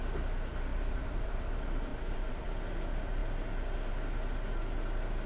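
Semi truck's diesel engine idling steadily, heard from inside the cab while the truck stands still.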